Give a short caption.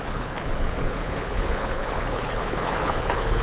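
2020 Land Rover Defender crawling over a dirt off-road trail.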